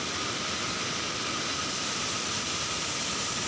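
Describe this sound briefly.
A swollen, muddy river in flood pouring over a low weir, with a steady, loud rush of churning white water.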